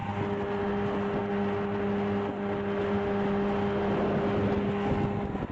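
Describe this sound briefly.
1986 Yamaha 30 hp two-stroke outboard motor running flat out at full throttle, a loud, steady engine note.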